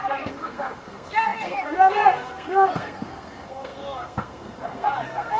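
Shouted calls from voices on the football pitch, coming in three short groups with pauses between them. The words are not clear.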